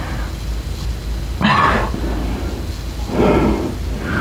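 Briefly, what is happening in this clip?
A man breathing out hard in loud sighing exhales from exertion during Superman back-extension holds on the floor.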